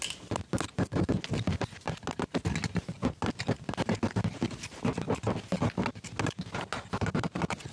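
Utility chisel levering and chipping bark off a dry olive-wood blank: a rapid, irregular run of cracks, snaps and scrapes as the bark breaks away in chips.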